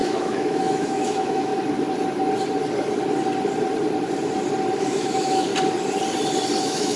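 Steady mechanical drone with one constant tone running through it, and faint shifting whirring above it; a single brief click about five and a half seconds in.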